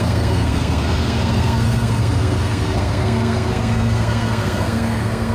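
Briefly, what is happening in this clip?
DRS Class 66 diesel locomotive with an EMD two-stroke engine running as it approaches and passes close at the head of an intermodal container freight train.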